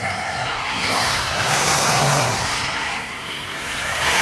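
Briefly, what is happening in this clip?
An infected Darkseeker creature letting out a harsh, rasping shriek.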